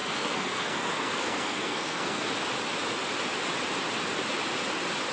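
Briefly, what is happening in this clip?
A fast, rocky river's rapids.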